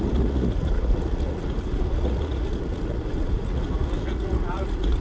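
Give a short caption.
Wind buffeting the microphone of a bicycle-mounted camera, with the rumble of road-bike tyres on asphalt running steadily underneath.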